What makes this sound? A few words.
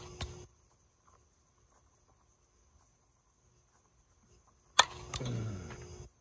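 softball bat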